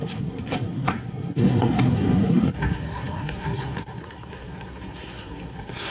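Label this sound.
simmering stew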